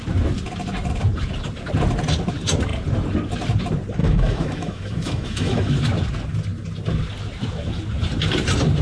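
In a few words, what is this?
fishing reel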